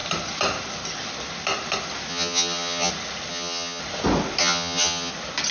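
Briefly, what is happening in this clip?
Chicken pieces with dried red chillies frying with a steady sizzle in a stainless-steel pan on a gas stove, with frequent clicks and scrapes of spoons stirring against the metal pan and pot.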